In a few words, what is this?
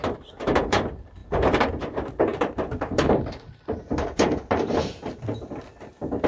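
hail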